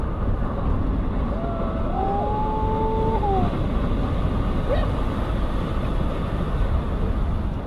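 Steady rushing noise of wind and surf with a deep rumble underneath, heard from a boat. About two seconds in, a spectator lets out one long held whoop lasting over a second, and a short rising yelp follows about five seconds in.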